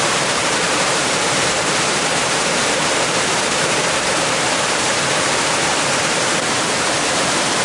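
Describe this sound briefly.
Shallow rocky stream flowing, a steady rushing hiss of water that shifts slightly in tone a few times.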